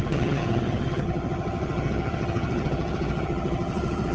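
Motorcycle engine running steadily under way, with an even, rapid exhaust pulse and a small change in pitch about a second in.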